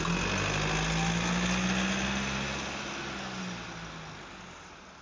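Car engine running while driving, heard from inside the cabin along with tyre and road noise; it grows a little louder about half a second in, then fades away near the end.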